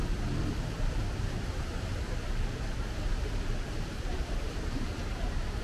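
Steady low rumble of dense, slow-moving city traffic, car engines idling and creeping.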